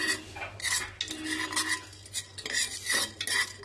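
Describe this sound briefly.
A spoon scraping and clinking against the bottom of an aluminium pressure cooker, stirring whole spices as they are dry-roasted.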